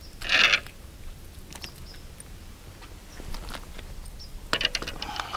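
Handling noise from cut shad bait and fishing gear: scattered light clicks, with a short rustling burst about half a second in and another near the end.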